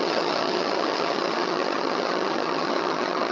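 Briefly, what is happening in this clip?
Ryko Velvet Touch 2000 rollover car wash working over the car, heard from inside the cabin.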